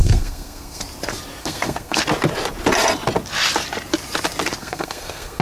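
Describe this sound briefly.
Plastic air filter housing of a BMW E46 being pulled loose and lifted out of the engine bay.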